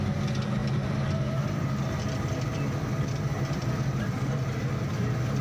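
Combine harvester running while it cuts a standing crop, heard from inside the cab: a loud, steady engine and machinery drone.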